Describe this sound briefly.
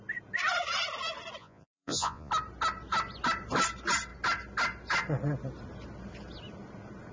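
Domestic turkey toms gobbling. Each round is a short falling call.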